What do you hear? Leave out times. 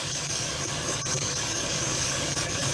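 Gas torch flame burning steadily on brass being melted in a crucible: a continuous hiss and rush.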